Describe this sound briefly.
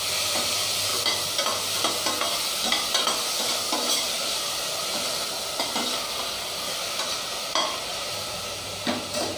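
Shallots, tomatoes and green chillies sizzling in hot oil in a stainless steel pot while being stirred, the utensil scraping and knocking against the pot many times.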